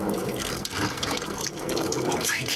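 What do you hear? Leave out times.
Warm engine oil running and dripping into a drain bucket from the oil filter mount, with a few small clicks and knocks of handling.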